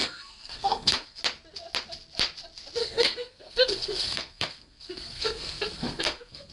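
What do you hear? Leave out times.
Bubble wrap popping under a toddler's stamping feet.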